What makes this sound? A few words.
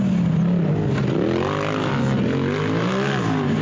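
race buggy engine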